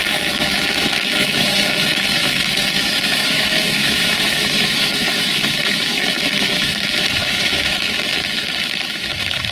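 Steady rain hiss with the crackle of many small drops, fading out near the end.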